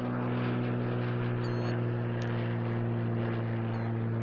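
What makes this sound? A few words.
airplane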